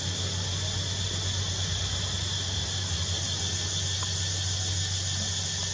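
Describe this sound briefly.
Steady, even chorus of insects, high-pitched, over a low steady hum.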